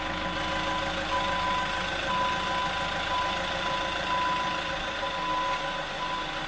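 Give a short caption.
An engine idling steadily on the machine used to lift the part.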